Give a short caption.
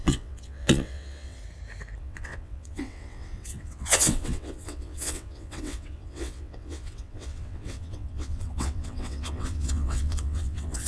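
Crisp, hollow panipuri shells cracking and crunching close to the microphone as they are broken open and stuffed with mashed potato filling. An irregular run of sharp crackles and clicks.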